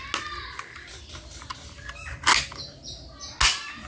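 Plastic toy revolver snapping as its trigger is pulled: two light clicks at the start, then two loud sharp snaps about a second apart near the end.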